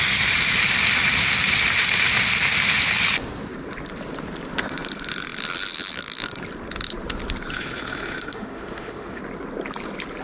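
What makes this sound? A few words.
frying pan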